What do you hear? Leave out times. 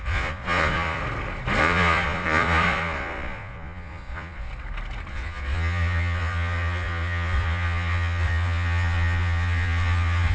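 1981 Cigarette 27 Squadron's 540 cubic-inch big-block V8 running.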